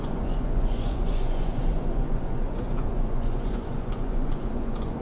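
A few light computer-mouse clicks over a steady low hum, three of them close together near the end.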